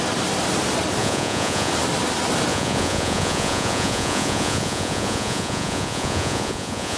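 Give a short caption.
Steady rush of wind on the microphone and water streaming past a motorboat running across a lagoon, with a low motor hum underneath.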